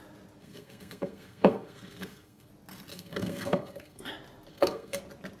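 Metal knife and fork cutting through a stack of crisp waffles, with clinks, knocks and scrapes of the cutlery on a wooden cutting board. The sharpest knock comes a little under one and a half seconds in.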